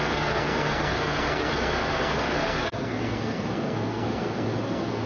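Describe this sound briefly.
Stationary E233 series electric train's onboard equipment (air conditioning and auxiliary power) running with a steady hiss and low hum.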